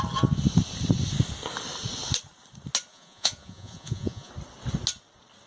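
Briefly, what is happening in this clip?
Small wood campfire crackling.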